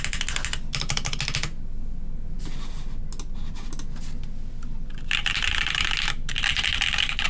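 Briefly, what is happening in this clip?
Typing on a Geonworks Frog TKL mechanical keyboard with lubed Cherry MX Black Hyperglide linear switches in an aluminium plate, under XMI Cadet keycaps: runs of keystrokes broken by short pauses.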